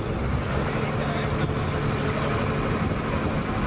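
A ferry boat's engine running with a steady low hum, with people talking around it.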